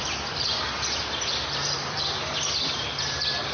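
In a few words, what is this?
chirps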